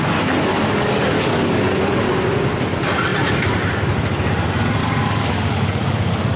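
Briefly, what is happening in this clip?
Street traffic running steadily, with engines humming, and a few light clicks.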